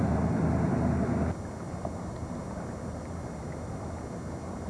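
A low, steady engine rumble with a hum in it, cutting off abruptly about one and a half seconds in and leaving a quieter, even outdoor hiss.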